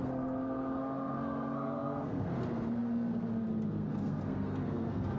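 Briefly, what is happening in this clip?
BMW E36 M3's straight-six engine heard from inside the cabin, pulling hard at high revs on track. Its pitch drops and climbs back several times as the driver lifts and changes gear.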